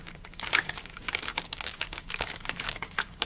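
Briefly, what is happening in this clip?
Thin plastic water bottles handled and shaken in both hands close to the microphone, the plastic crinkling in faint, dense, irregular crackles.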